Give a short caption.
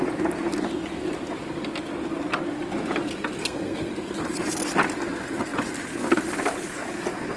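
A 1:8 scale model locomotive chassis running along its track.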